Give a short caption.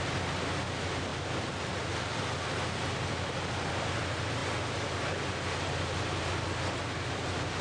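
Steady rush of water churned up in a passenger motor boat's wake, over the low, even hum of the boat's engine.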